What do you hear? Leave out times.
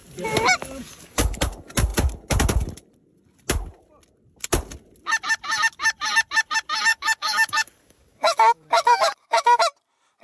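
Loud Canada goose honking and clucking in rapid runs of short, pitched notes.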